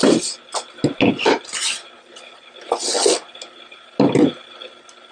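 Two cardboard album boxes handled and turned over in the hands: an irregular series of soft knocks and taps with brief brushing scrapes of the boxes.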